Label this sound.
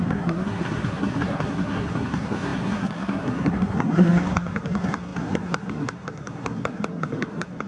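boat engine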